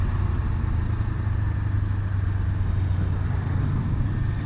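Honda CB500F parallel-twin engine running steadily at riding speed, heard from the bike itself, with wind rushing over the microphone.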